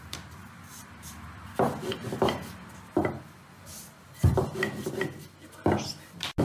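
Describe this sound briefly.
Wooden rolling pin knocking and rolling on a wooden board as balls of noodle dough are flattened, in irregular clusters of knocks.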